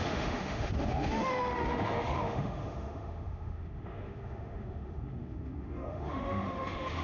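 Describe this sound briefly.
Blackjack 42-inch 8S brushless RC catamaran running at speed.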